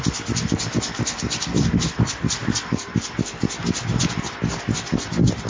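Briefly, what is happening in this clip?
Fingers rubbing briskly through oiled hair in a head massage.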